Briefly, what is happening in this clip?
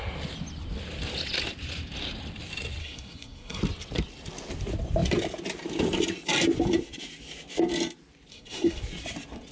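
Gloved hands harvesting courgettes and aubergines: scattered knocks, scrapes and leaf rustling as the vegetables are handled and dropped into a white plastic bowl.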